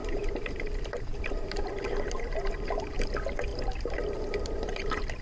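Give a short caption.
Underwater sound picked up through an action camera's waterproof housing: a steady wash of water noise with a constant low hum and many scattered sharp clicks.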